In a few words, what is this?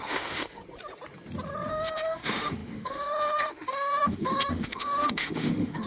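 chicken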